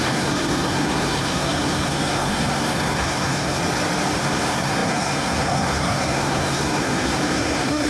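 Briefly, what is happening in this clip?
Spindle motor of a four-spindle 1325 wood CNC router spinning up.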